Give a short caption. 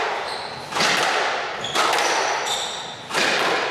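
Squash rally.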